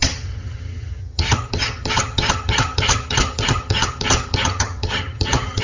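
Knife blade scraping along the bottom of a small model railroad rail in quick, evenly repeated strokes, about four a second, starting about a second in after a single light click. The scraping is taking the weathering off the rail so that it will take solder.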